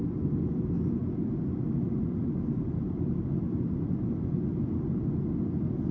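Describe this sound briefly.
Steady cabin noise inside a Boeing 737: a low, even rumble of engines and rushing air that holds constant.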